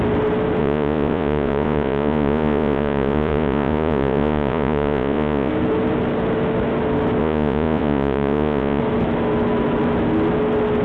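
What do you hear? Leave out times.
Snowmobile engine running at a steady high speed with an even, unchanging pitch, over a dense rushing noise.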